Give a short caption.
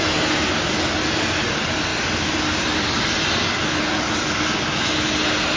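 Train moving through a railway station: a steady rumbling hiss.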